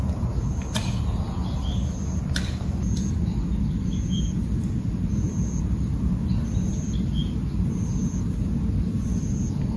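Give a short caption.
Outdoor garden ambience.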